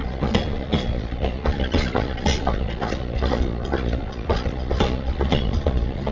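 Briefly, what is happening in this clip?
Narrow-gauge passenger coaches and a caboose rolling past, wheels clicking irregularly over the rail joints over a steady low rumble.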